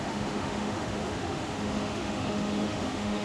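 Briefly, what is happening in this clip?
Steady rush of white water tumbling over the rapids and falls of a mountain creek.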